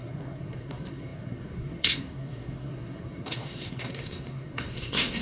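Small laptop screws clinking against a small metal tin: one sharp metallic clink about one and a half seconds in, then two short spells of rattling clinks.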